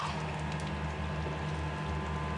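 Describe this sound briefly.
Several pans of curry sauce bubbling and simmering over gas burners, over a steady low hum from the kitchen. A few light metal clinks from ladles and pans.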